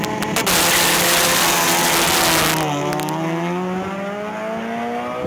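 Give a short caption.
Supercharged Honda Civic Si engine revving up and down repeatedly with sharp cracks.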